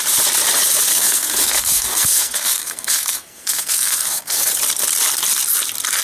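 Sheet of tin foil crinkling and crackling as hands fold and squeeze it tightly around a pistol, with a brief pause a little past halfway.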